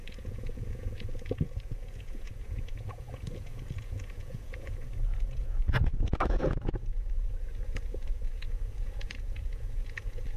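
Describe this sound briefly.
Underwater sound picked up by a hand-held camera in its waterproof housing: a steady low, muffled rumble of moving water with scattered faint crackling clicks.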